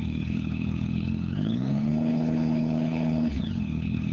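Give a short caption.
2013 Triumph Street Triple's 675 cc inline-three engine, loud through an aftermarket Coffman shorty exhaust, revved by hand at standstill.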